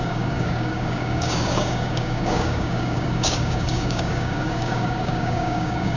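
A metal spoon scraping sticky cookie dough out of a stainless-steel bowl and dropping it onto parchment paper, a few scrapes and light clinks over a steady low hum.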